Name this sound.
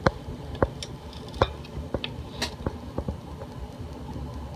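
clicks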